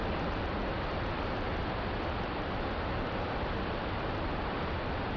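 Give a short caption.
Waterfall in spate, heavy muddy water crashing down over a rock ledge: a loud, steady rush of falling water with a deep rumble underneath.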